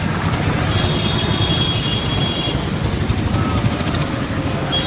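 Street traffic with a vehicle engine running, a continuous low rumble. A high steady tone sounds twice, about a second in and again near the end, each time for under two seconds.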